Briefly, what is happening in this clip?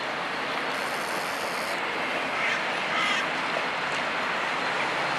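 Inland cargo ship passing close by.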